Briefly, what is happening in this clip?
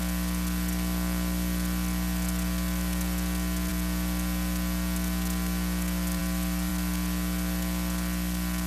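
Steady electrical mains hum with a layer of hiss, unchanging throughout: the noise floor of a silent archival film transfer, with no sound from the pictured scene.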